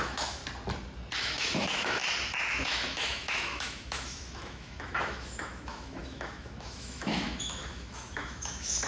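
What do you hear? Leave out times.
Table tennis rally.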